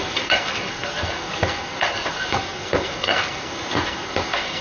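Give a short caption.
Pink plastic dough scraper knocking and scraping against a glass mixing bowl while mixing flour and water into a shaggy bread dough.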